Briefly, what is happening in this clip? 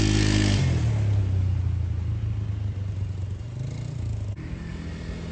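A 330 cc quad bike (ATV) engine running while it is ridden, its pitch rising and falling as the throttle is opened and eased.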